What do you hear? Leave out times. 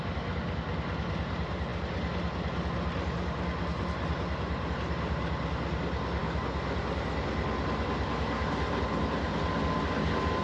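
Freight train rolling past: a steady rumble and clatter of wheels on the rails.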